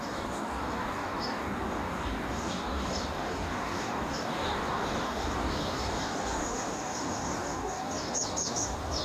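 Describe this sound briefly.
Songbirds calling over a steady distant outdoor rumble.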